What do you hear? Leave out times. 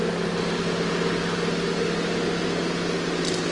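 Steady low mechanical hum of a running appliance or fan.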